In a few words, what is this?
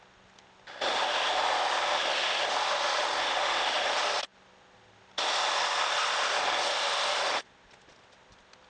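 reciprocating saw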